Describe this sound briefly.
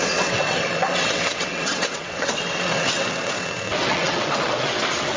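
Soil-handling machinery running: an electric-motor-driven soil elevator and a chain scraper conveyor moving potting soil.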